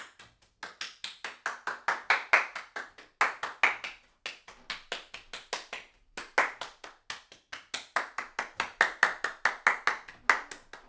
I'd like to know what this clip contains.
Sound effects > Human sounds and actions
Applause walking around room 3
Applaud, Applauding, Applause, AV2, clapping, FR-AV2, individual, indoor, NT5, person, Rode, solo, Solo-crowd, Tascam, XY